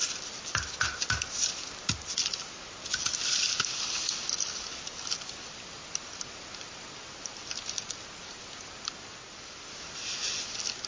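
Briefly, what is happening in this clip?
Dry kindling cracking and snapping under a belt knife.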